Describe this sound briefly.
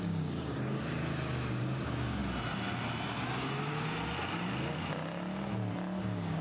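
A bogged four-wheel drive's engine revving hard, its pitch rising and falling several times as it tries to drive out of the mud.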